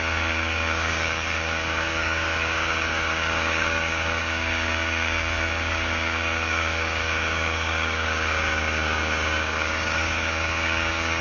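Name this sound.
paramotor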